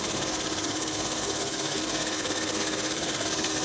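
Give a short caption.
Film projector running steadily, its motor and film-transport mechanism making a continuous mechanical whirr.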